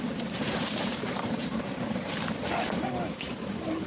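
Steady high-pitched insect trill, with a few short, loud rustling bursts about a second in and again past the middle.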